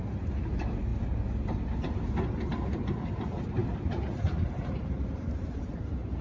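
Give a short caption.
Hydraulic excavators working a demolition site: a steady low engine rumble, with scattered clanks of buckets and tracks on rubble.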